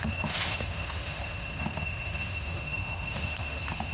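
Steady high insect drone holding two constant pitches, with scattered light clicks and rustles from a baby monkey moving on a person's lap.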